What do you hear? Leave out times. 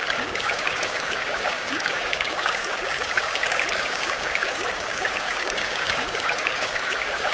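Steady trickling, bubbling water with many small drips and splashes, an even running-water ambience.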